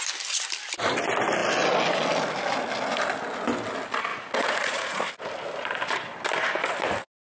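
Skateboard wheels rolling over the skatepark ground, with several sharp clacks of the board popping off and landing. The sound cuts off abruptly near the end.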